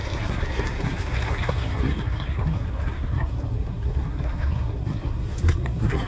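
Kayak paddle strokes: water splashing and trickling off the paddle blade as it lifts from the water, with a steady low rumble underneath.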